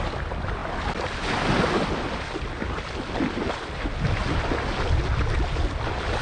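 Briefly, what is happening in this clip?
Wind buffeting the microphone over water washing and splashing around a small boat at sea, a steady gusty rush heavy in the low end.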